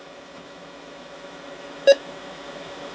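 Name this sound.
computer beep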